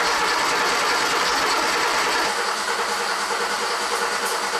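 Starter cranking the Porsche 911's 3.2-litre air-cooled flat-six over without it firing, fuel pump and ignition disconnected so only oil pressure is built. The cranking has a lumpiness to it whose cause is unclear.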